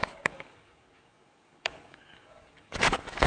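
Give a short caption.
Crackling and scuffing from a Bichon Frise's fur and paws brushing against the microphone as it plays at the camera. The sound comes as irregular clicks and rustles.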